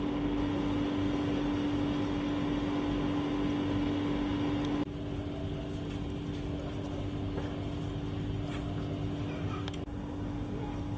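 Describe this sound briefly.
Motorboat engine running steadily under wind and water noise.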